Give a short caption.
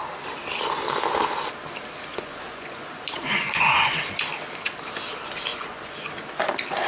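Close-miked eating.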